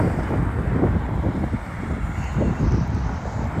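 Wind buffeting a phone's microphone: a loud, uneven rush that swells and dips in gusts. A man's voice starts right at the end.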